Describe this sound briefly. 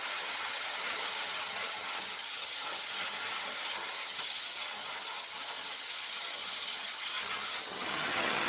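Plasma cutter cutting a slot in a steel frame cross member: a steady, high-pitched hiss of the arc and its air jet.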